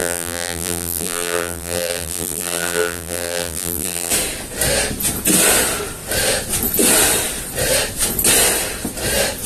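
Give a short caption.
A man's heavy, wheezing breathing during kettlebell swings and burpees.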